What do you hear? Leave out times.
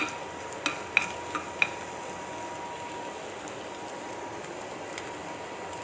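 An egg yolk frying in oil in a frying pan, sizzling steadily, with sharp taps and clicks of a spatula against the pan as the egg is broken up and stirred.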